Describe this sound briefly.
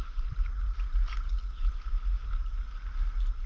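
Wind rumbling on the microphone over soft water noise as a stand-up paddleboard moves across the sea, with a steady high whine.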